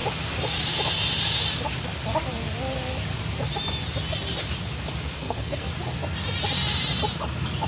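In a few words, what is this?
chicken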